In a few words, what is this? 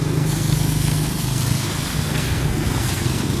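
minibus engine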